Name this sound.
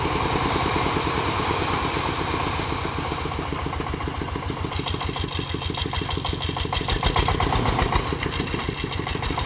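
tractor engine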